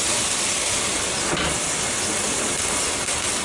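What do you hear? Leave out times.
Doughnuts deep-frying in hot oil: a steady sizzle.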